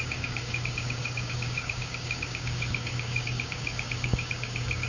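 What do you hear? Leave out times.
Malfunctioning hard drive running with its cover off.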